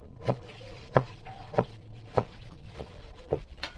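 Cleaver chopping red onion on a wooden cutting board: a steady run of sharp knocks, a little under two chops a second.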